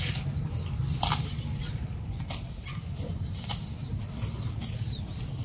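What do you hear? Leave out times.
Cow grazing: irregular crisp rips and crunches as it tears off and chews mouthfuls of grass, over a steady low rumble.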